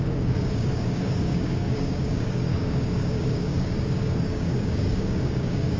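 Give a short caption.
Commercial kitchen exhaust hood running over a large round flat-top grill: a steady, loud rumble.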